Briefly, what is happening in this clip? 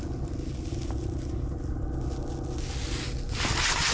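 Steady wind rumble on the microphone.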